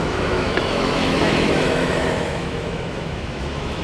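Street traffic: a motor vehicle engine running close by, easing off a little past halfway.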